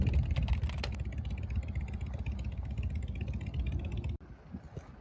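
Loud, steady low rumble of vehicle engines and traffic. It cuts off sharply about four seconds in, giving way to quieter open-air background sound.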